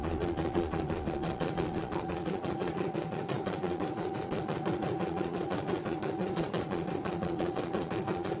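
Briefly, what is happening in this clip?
CNY portable computerised embroidery machine stitching a design: a rapid, even run of needle strokes over a steady motor hum as the hoop carriage moves the fabric.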